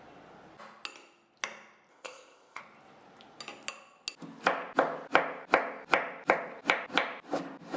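A kitchen knife slicing a carrot into rounds on a wooden cutting board, knocking on the board about three times a second from about four and a half seconds in. Before that come a few sharp clicks from a metal spoon against a ceramic bowl as raw chicken is mixed with sauce.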